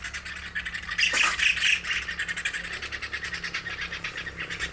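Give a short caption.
Caged white-throated kingfishers chattering.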